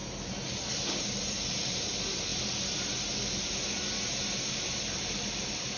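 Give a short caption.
Lamb and bean sprouts sizzling on a domed jingisukan grill pan.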